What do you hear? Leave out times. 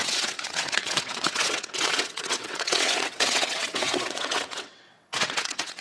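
Plastic bags of wrapped hard candies crinkling as they are handled and packed into a wooden drawer, in long stretches with short pauses.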